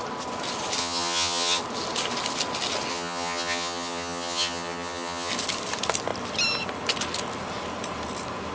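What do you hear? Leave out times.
Kittens scampering and pouncing through dry leaves on concrete.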